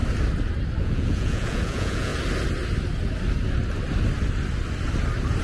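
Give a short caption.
Sea waves washing onto the shore under steady wind buffeting the microphone, with a heavy low rumble.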